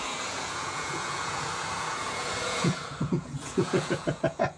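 Handheld electric hair dryer blowing steadily on damp, freshly dyed hair, switched off about three seconds in, followed by laughter.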